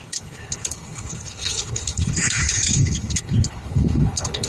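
Scattered light metallic clicks and clinks of hand tools on metal, thickest near the end, over a low rumble.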